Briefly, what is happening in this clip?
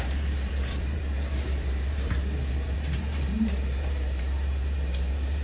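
Spatula stirring and mashing soft cooked pumpkin in a pan.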